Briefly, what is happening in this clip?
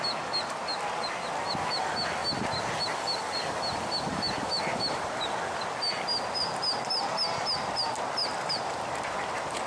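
Mallard ducks calling: runs of quick, high-pitched duckling peeps recur throughout.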